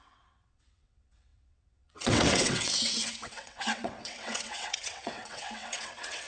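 A sudden loud crash about two seconds in, dying away into a scattered clatter of small clicks and scrapes.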